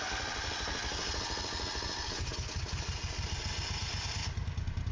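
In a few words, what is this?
insulation vacuum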